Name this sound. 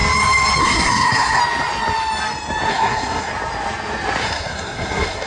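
siren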